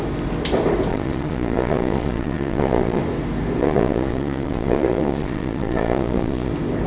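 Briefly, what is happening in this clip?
Elevated BTS Skytrain electric train heard from inside the car while running.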